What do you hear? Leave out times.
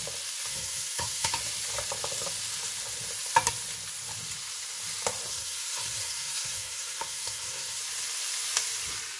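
Diced onion, potato, carrot and celeriac sizzling in butter in a stainless steel pot, as a spatula stirs and scrapes the vegetables with frequent clicks and knocks against the pot.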